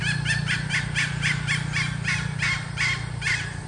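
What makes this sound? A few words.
junglefowl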